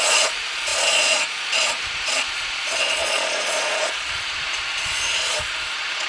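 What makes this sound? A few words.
angle grinder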